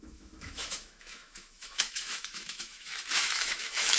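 Sweetcorn husk leaves rustling, crackling and tearing as a cob is stripped by hand, the rustling growing loudest near the end. A dull bump at the very start as a husked cob is set down on the worktop.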